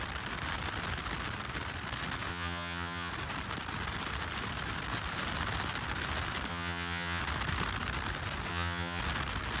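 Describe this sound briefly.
Steady rushing wind and road noise of a moving car, heard from inside the car, with no tones or voices.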